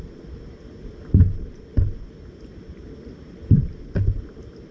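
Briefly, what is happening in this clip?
Muffled water noise heard from a camera submerged underwater.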